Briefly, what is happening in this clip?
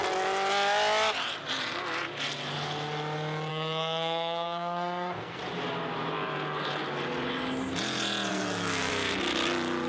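Racing car engine under hard acceleration, its pitch climbing through each gear and dropping sharply at every upshift.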